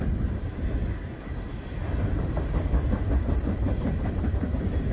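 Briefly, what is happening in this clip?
Freight train of steel hopper cars rolling past close by: a steady low rumble of wheels on rail with clickety-clack over the joints.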